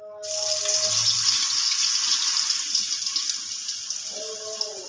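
Egg-dipped potato patty going into hot oil in a wok: a sudden loud sizzle starts about half a second in and slowly eases as the oil keeps bubbling around it.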